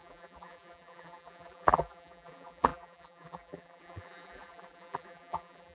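Horse's hooves striking the trail at a walk: a series of irregular knocks, the loudest a double knock about two seconds in.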